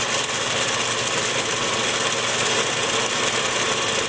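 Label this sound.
lathe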